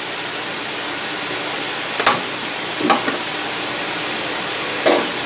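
Steady hiss of vegetables and chicken cooking in a stainless pan on the stove, broken by three sharp little pops or clicks a second or two apart.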